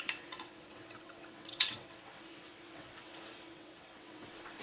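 Cooked ground-meat mixture dropping softly out of a cup into a glass baking dish, with a few light taps and one sharper clink about two seconds in. A faint steady hum runs underneath.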